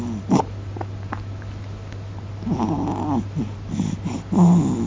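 Young baby making short grunting, squeaky vocal noises while being bottle-fed, in three brief bouts: near the start, about three seconds in, and again about four and a half seconds in.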